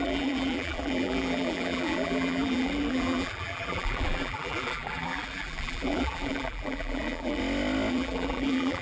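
Dirt bike engine revving on a rough track, its pitch rising and falling with the throttle. About three seconds in it drops off for a couple of seconds, with a thump, then pulls hard again.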